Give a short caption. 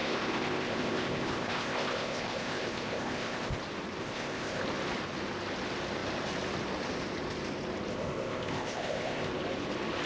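Choppy water rushing and churning past a catamaran's hull as it crosses a tidal race of opposing currents and small whirlpools, with wind buffeting the microphone. A low, steady hum runs underneath.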